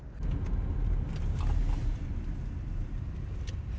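Steady low rumble of a car on the move, heard from inside the cabin, with a few faint ticks and knocks.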